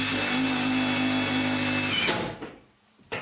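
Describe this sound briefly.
Cordless drill/driver running in several short bursts, driving into a wall panel.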